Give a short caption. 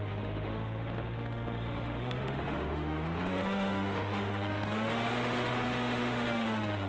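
RC model airplane's motor and propeller heard from on board, loud, over a constant rush of air.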